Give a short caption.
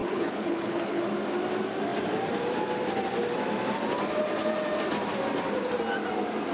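Caterpillar D8 crawler dozer heard from its cab: the diesel engine running hard as the machine moves, its pitch slowly rising and falling, over the clatter of its steel tracks.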